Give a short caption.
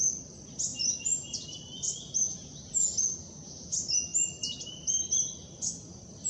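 Male black-throated sunbird calling without a break: rapid, sharp, high-pitched notes.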